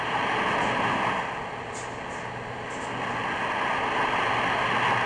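Boat under way at sea: a steady rush of water and wind with a low engine rumble underneath, swelling and easing twice.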